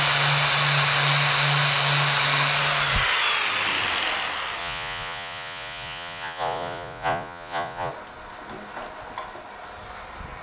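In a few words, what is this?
metal lathe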